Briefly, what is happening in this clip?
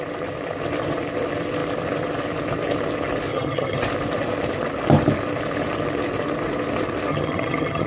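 Lidded pan of mussels in coconut cream sauce simmering on the stove over a steady low hum, with sharp metallic clicks from the pan and lid now and then.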